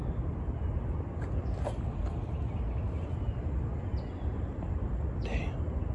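Steady low outdoor background rumble, with a faint click about one and a half seconds in.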